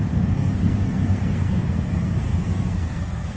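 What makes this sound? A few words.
engine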